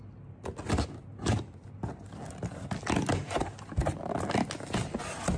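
Scissors cutting through packing tape on a cardboard shipping box, then the cardboard flaps being pulled open. It is a run of sharp snaps and clicks over scraping and rustling.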